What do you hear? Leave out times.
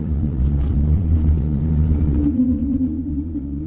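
Cabin sound of an Airbus A320-family airliner on final approach: a steady, loud low rumble of engines and airflow.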